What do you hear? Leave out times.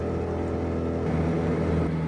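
Small boat's outboard motor running steadily under way.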